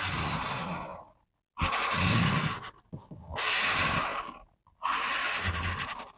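Felt-tip marker scratching across paper in four long coloring strokes, each about a second and a half long with short pauses between.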